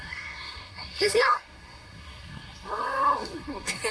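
A child's high voice calling out twice: a short, loud rising shout about a second in, then a longer drawn-out call near three seconds, over a low rumbling background.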